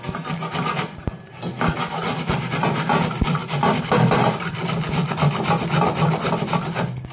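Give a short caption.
Cauliflower being grated by hand on a flat steel grater.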